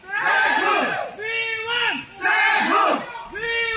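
A crowd of marchers shouting slogans in a call-and-response rhythm. A single voice holds a call, then many voices answer together, about three times over.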